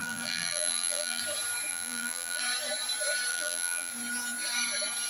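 High-speed CNC router spindle running with a steady high-pitched whine, with a burst of cutting noise about every two seconds as the drill bit plunges into the wooden block.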